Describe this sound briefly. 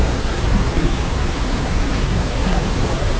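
Steady brown noise: a deep, even hiss with most of its weight in the low end.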